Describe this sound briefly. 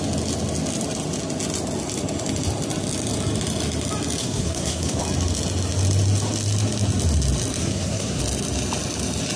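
Stick (arc) welding: the electrode arc crackles and sizzles steadily as weld is laid onto a worn excavator bucket pin to build it back up to size.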